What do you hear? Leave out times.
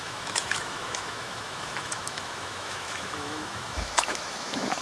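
Shallow river water running steadily.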